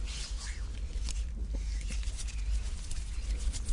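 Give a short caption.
Hands rubbing together and moving close to a sensitive microphone: a continuous dry skin-on-skin rustle made of many small brushing strokes.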